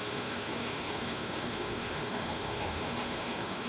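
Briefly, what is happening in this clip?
Water running steadily from a bathroom tap, with a few light knocks.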